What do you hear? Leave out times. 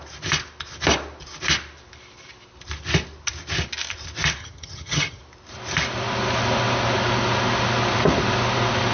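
A kitchen knife chopping a tomato on a plastic cutting board.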